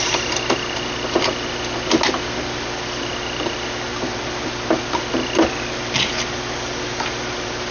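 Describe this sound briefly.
Scattered light clicks and taps of small parts and test leads being handled on a workbench, over a low steady hum.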